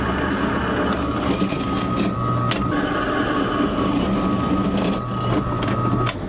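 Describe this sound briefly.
Drill press running, its twist bit boring through 3/16-inch-wall steel square tubing: a steady motor hum.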